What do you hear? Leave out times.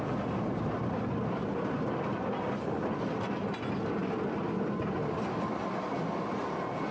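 Climax geared steam locomotive and its train running along the track: a steady rumble and clatter of wheels on rail, with a faint steady whine.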